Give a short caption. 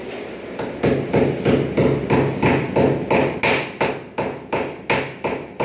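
A hammer strikes at a PVC wall panel.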